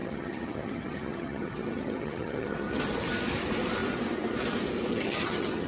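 Blower fan of a Gemmy inflatable running with a steady hum, filling the nylon pirate ship with air. From about two and a half seconds in, the nylon fabric rustles and flaps in several swells.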